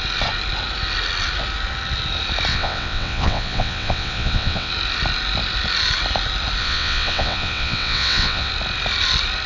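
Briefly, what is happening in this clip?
Corded electric livestock clipper running steadily while shearing a cow's hair, its whine dipping briefly now and then as the blades bite.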